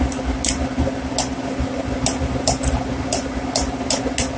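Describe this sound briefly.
Computer mouse buttons clicking: a scattering of sharp single and paired clicks at irregular intervals, over a faint steady low hum.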